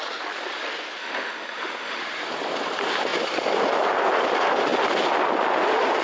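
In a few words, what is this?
skis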